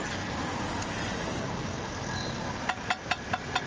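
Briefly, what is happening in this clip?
Steady street traffic noise.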